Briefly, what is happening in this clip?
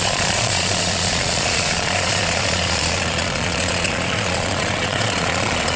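Hudswell Clarke 0-6-0 diesel shunting locomotive's engine running as the loco moves slowly along the track toward and past, growing louder.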